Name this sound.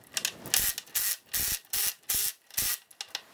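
impact driver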